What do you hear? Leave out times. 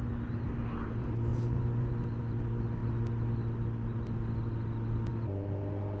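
Kawasaki ZZR1400 inline-four motorcycle engine under way, with wind rushing at speed.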